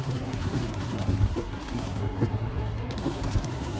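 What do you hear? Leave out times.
Steady road noise inside a moving car on a wet highway: a low hum of engine and tyres, with many small irregular ticks of rain hitting the windshield.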